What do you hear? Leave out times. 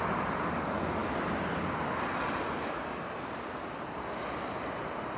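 Wind noise on the microphone over the wash of water.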